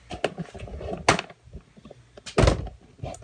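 Handling noise as the camera is picked up and moved: a string of clicks and knocks, with a sharp strike a little over a second in and the loudest thud about two and a half seconds in.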